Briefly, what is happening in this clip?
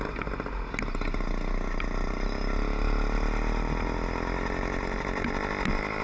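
Small 60/80cc motor bike engine running under way.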